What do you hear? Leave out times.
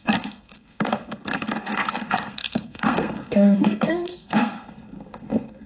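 A child's voice, speaking and making play noises.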